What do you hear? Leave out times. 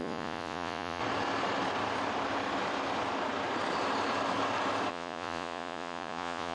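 Diesel engine of a MAN truck running steadily as the tractor unit creeps forward.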